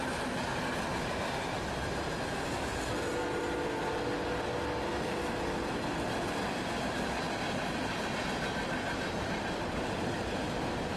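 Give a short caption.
Freight train cars rolling past.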